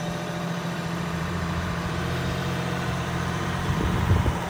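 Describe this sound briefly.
Jeep Wrangler Rubicon towing an off-road trailer creeping past over a dirt track, its engine running steadily at low speed.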